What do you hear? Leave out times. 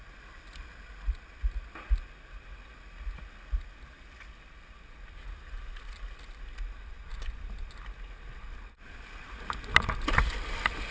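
Water sloshing and splashing around a surfboard as it is paddled and ridden through whitewater, with low wind rumble and a few sharp knocks.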